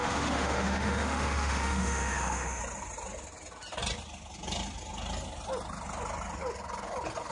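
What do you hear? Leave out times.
Zetor 7245 tractor's four-cylinder diesel engine running and revving up in several long surges as the front loader digs into and lifts manure, with a few sharp knocks in between.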